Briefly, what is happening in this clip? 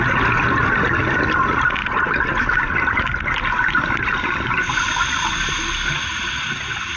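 Scuba diver breathing through a regulator underwater.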